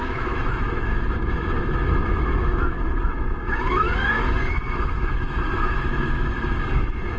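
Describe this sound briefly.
Traxxas E-Revo RC truck's electric motor and drivetrain whining, rising in pitch again and again as it accelerates, over a steady rumble of the tyres on rough asphalt, heard close up from on board the truck.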